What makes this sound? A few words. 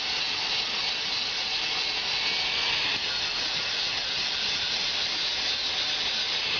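angle grinder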